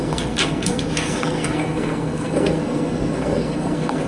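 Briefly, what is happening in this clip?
A Dogue de Bordeaux eating dry kibble from a stainless steel bowl: irregular chewing and clinks of food and muzzle against the metal bowl.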